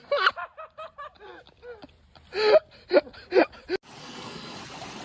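A person's wordless vocal sounds, a quick run of short syllables, then a sudden change about four seconds in to a steady hiss.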